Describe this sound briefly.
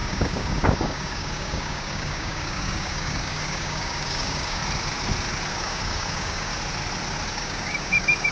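Steady low rumble of idling diesel machinery.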